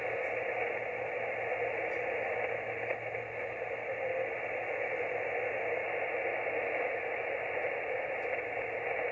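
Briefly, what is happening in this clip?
Yaesu FT-891 HF transceiver's speaker giving a steady hiss of band noise on 20-metre upper sideband, with no station audible in the gap between transmissions.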